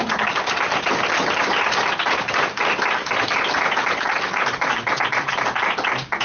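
Small audience applauding, a dense run of many hands clapping that starts at once and dies away near the end.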